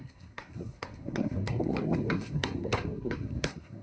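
Rapid, irregular light knocks on pavement, about four a second, over a low rumble that swells in the middle.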